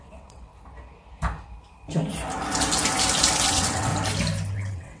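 Kitchen mixer tap turned on about two seconds in, water splashing into the sink and over a hand for about three seconds, then shut off near the end. A single short knock comes shortly before the water starts.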